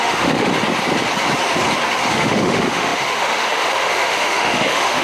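Steady rumble and rush of a vehicle on the move, heard from inside it, with road noise swelling and easing every second or so.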